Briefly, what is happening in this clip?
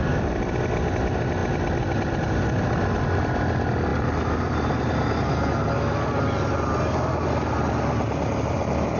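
Two-stroke single of a Kawasaki Ninja 150 RR accelerating hard from a standstill, heard from on board.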